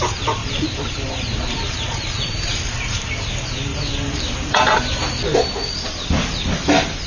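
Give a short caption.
Chickens clucking in the background.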